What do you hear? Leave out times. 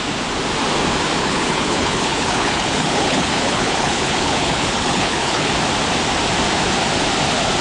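Waterfall rushing steadily, a constant dense hiss of falling water.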